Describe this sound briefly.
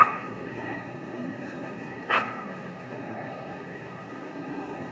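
A dog barking.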